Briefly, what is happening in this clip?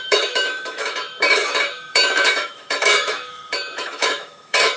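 Metal parts of an Explore Scientific Twilight I alt-azimuth mount clinking and rattling with a bell-like ring in repeated short bursts, as the mount head is twisted to screw it onto the tripod's central tension rod.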